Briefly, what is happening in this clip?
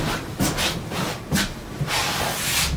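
Scuffing and rubbing handling noise from a handheld phone being moved about while someone walks.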